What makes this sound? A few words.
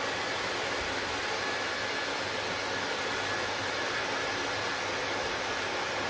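hair dryer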